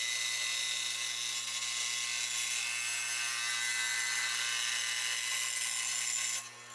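Scroll saw cutting quarter-inch plywood: a steady motor hum under a high, hissing cutting noise. It drops in level near the end, then cuts off suddenly.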